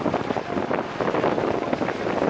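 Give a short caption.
Moving vehicle heard from inside: steady road and wind noise with wind buffeting the microphone and a constant patter of small rattles and knocks.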